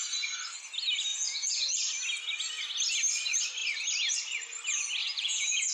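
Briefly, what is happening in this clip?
Dense chorus of many small birds chirping and singing all at once, a continuous busy outdoor birdsong ambience.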